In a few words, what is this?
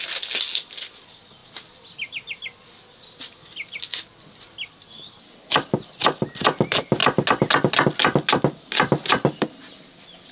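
knife chopping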